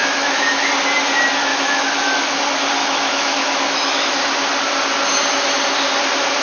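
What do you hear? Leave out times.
Steady mechanical hum of running machinery: an even hiss with a constant drone through it, holding unchanged throughout.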